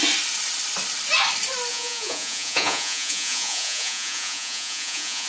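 Raw chicken pieces sizzling in hot oil and masala in a kadhai, seared at the bhuna stage once the masala has let go of its oil. A long metal spoon stirs them, knocking against the pan a few times.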